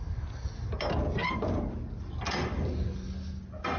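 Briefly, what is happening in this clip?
Steel shipping-container door being unlatched and swung open: several sharp metallic clanks from the locking bars and handles.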